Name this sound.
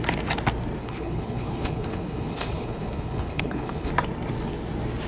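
spatula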